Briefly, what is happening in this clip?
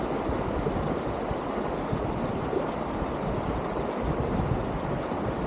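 A shallow river's water rushing steadily over rocks, with some wind on the microphone.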